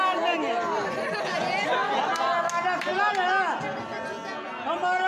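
Men's voices speaking loudly in stage-play dialogue, picked up by a stage microphone, with overlapping chatter. There is a brief lull a little after the middle.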